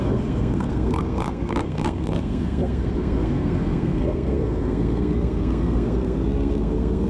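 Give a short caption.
Sport bike engine running at speed among a pack of motorcycles, with heavy wind rumble on the helmet-camera microphone.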